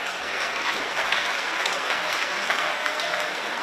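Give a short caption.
An audience applauding, many hands clapping.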